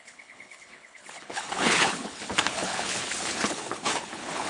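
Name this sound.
tarpaulin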